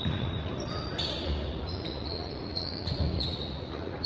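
Basketball game play: sneakers squeaking many times on the court, with short high squeaks at varying pitches, while the ball bounces in low thumps. Voices are heard in the background.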